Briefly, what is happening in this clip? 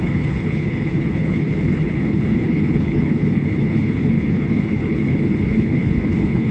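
Jet airliner's engines and cabin noise heard from inside the cabin: a steady rumble with a thin high whine and a low hum that fades in and out.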